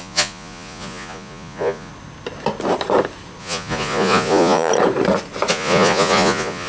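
Small objects clattering and rustling as a hand rummages through a box of junk-drawer odds and ends: a few sharp clicks near the start, then a longer busy stretch of rattling and rustling from about two and a half seconds in.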